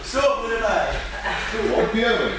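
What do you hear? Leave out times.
Indistinct chatter of several voices in a large, echoing gym hall.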